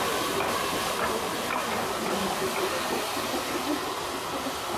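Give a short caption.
South African Railways NG G16 Garratt steam locomotive No.143 moving slowly.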